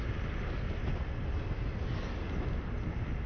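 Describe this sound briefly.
Motor vehicle running on the road.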